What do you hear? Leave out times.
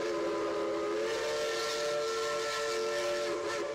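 Several Shay steam locomotive whistles blowing together in long held blasts, sounding as a chord of different pitches that sag and waver now and then, over loud steam hissing.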